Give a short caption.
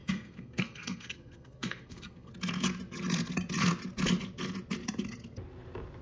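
Crushed eggshell pieces crunching and clicking as they are pushed into a kitchen sink's garbage disposal drain, a series of small irregular clicks.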